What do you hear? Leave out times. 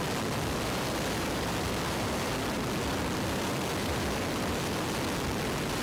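Rocket engine firing continuously in a static test: a loud, steady rush of noise that holds at an even level without breaks or changes.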